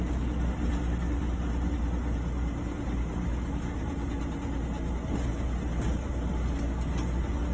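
Narrow-gauge diesel locomotive's engine running with a steady, deep drone, heard from inside the cab.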